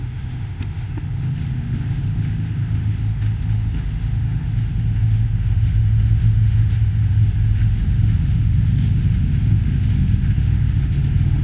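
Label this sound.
wind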